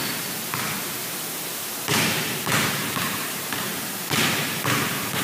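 A basketball being dribbled on a hardwood gym floor, each bounce echoing in the hall. The bounces come unevenly, about one to two a second, with a short pause about a second in.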